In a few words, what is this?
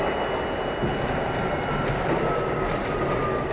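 subway train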